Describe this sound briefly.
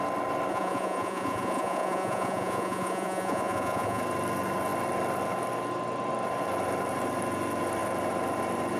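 Milling machine spindle running in high gear while the cutter feeds into a round metal workpiece and throws chips. A steady high tone sits over the rough noise of the cut.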